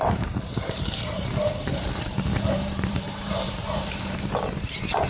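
Burning plastic crackling and popping in open flame over a low steady rumble of fire, with two louder sharp snaps, just after the start and near the end.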